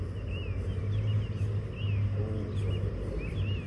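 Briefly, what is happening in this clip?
Birds chirping in quick, repeated short calls throughout, over a steady low hum.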